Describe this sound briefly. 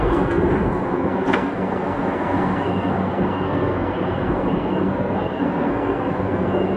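CAF FE-07 electric metro train heard from its cab while running on steel rails: loud, steady rolling noise with a low electric hum and occasional sharp clicks.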